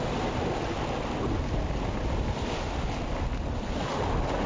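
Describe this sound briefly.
Wind buffeting the microphone over the steady rush of water along the hull of an Island Packet 35 sailing hard on a close reach in about 20 knots of breeze.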